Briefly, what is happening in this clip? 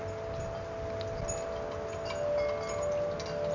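Chimes ringing.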